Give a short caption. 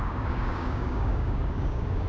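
Steady low wind rumble on a roof-mounted action camera's microphone, with road noise from the moving car.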